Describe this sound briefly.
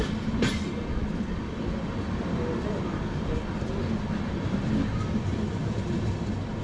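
Passenger train running slowly on the track: a steady rumble of wheels and coach.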